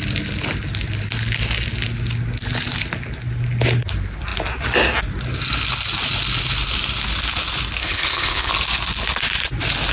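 Foam beads in sticky floam slime crackling and popping as fingers and hands press and squish into it, with one sharp click about four and a half seconds in. In the middle, a longer dry rustle as small foam balls are poured from a plastic cup onto the slime.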